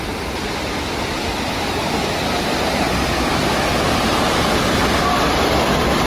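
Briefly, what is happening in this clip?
Rushing water of Dunn's River Falls: a steady rushing noise that grows gradually louder.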